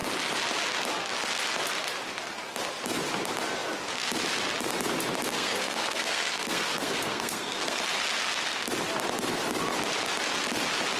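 Aerial fireworks display going off in quick succession: a dense, nearly continuous run of bangs and crackling, easing off briefly about two seconds in.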